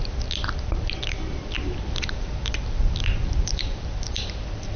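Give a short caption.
Close-miked wet mouth sounds.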